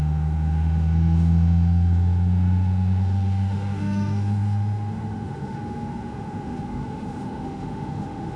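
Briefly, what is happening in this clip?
Airplane engines starting, heard from inside the cabin: a steady high whine over a low rumble.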